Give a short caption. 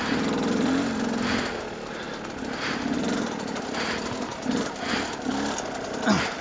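Dirt bike engine at low speed over rough rock, its revs rising and falling in short throttle blips.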